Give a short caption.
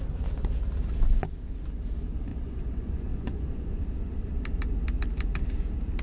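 2015 Ram 2500 pickup's engine idling, heard inside the cab as a steady low rumble.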